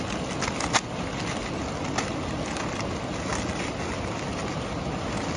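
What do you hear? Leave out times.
Plastic instant-noodle packets crinkling and tearing as they are opened and emptied into a cooking pot.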